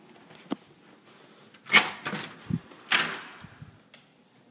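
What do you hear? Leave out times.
A door between house and garage being opened and shut: a light latch click.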